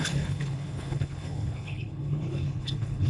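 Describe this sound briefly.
Scissors cutting through waterproof silicon carbide sandpaper.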